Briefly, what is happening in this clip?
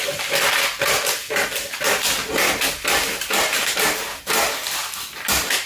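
Scissors cutting through brown pattern paper.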